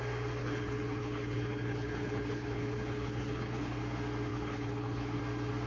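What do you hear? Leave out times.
MTZ-892 Belarus tractor's four-cylinder diesel engine running steadily as the tractor drives, heard from inside the cab, its pitch shifting slightly now and then.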